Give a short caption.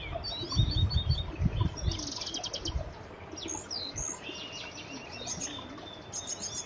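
Many birds chirping and trilling in quick, overlapping calls over the steady rush of a babbling river, with a few low rumbles.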